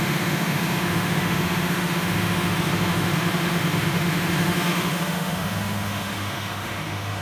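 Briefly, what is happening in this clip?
Tarot 680 Pro hexacopter's six SunnySky 3508 580kv brushless motors with 13-inch carbon propellers: a low hum.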